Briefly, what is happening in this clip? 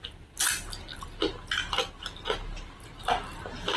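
Close-miked chewing of grilled chicken, with a steady run of short wet mouth clicks and smacks as the meat is picked off the bone by hand and eaten.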